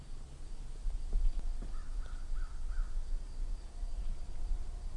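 Woodland ambience: a low fluctuating rumble, a steady high insect buzz, and a short run of bird calls about one and a half seconds in.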